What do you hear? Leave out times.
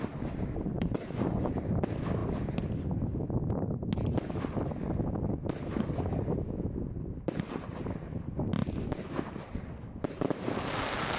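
Detonator 37-shot 1.3G firework cake firing.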